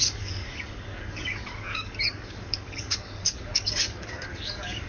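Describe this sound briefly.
Budgerigars chirping and chattering.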